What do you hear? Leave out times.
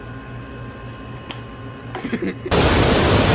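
Fire hydrant blasting a high-pressure jet of water against a car.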